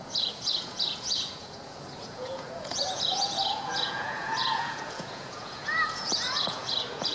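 Small birds chirping: short, high notes in quick clusters of four or five, repeating every two to three seconds.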